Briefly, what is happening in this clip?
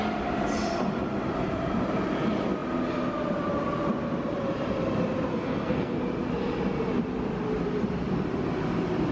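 Munich U-Bahn train arriving along an underground platform, getting louder as it comes in, with a whine that falls steadily in pitch as it slows.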